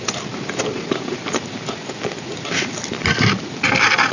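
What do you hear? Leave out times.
Chewing and crunching of a dry, crumbly chunk of edible clay spread with chocolate paste. Irregular sharp crunches come all through.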